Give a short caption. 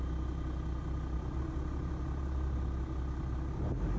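Volkswagen Amarok pickup driving slowly over an off-road course.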